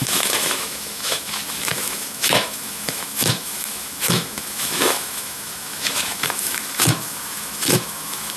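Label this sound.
slime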